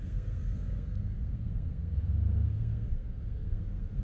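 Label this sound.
car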